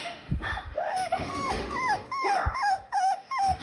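Puppies whining in a quick run of short, high, wavering calls, about three or four a second, starting about a second in, with a few soft thumps among them.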